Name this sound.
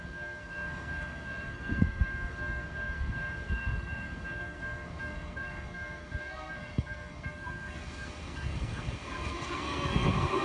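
crossing bell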